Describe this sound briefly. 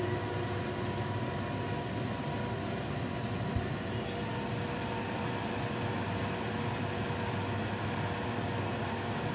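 Kaeser SM11 10 HP rotary screw air compressor running steadily: a loud, constant machine hum with a few steady tones.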